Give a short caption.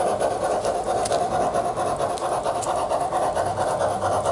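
Soundtraxx Tsunami sound decoder in a Bachmann G scale Climax model locomotive playing a steady steam-engine chuff through its small onboard speaker as the train runs.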